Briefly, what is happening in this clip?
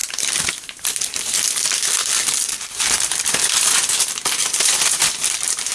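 Plastic zip-top bags crinkling as they are handled and folded around a syringe of solder paste, in dense irregular crackles throughout.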